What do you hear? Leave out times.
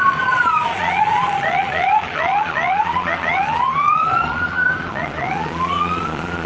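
Sirens of a police convoy, several overlapping.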